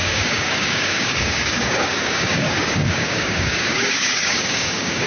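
Heavy surf from a very rough sea breaking against rocky cliffs: a steady wash of breaking waves, with one surge louder about four seconds in. Wind buffets the microphone.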